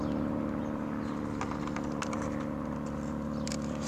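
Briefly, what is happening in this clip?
A few short, sharp clicks and taps from small plastic gear being handled, over a steady low hum.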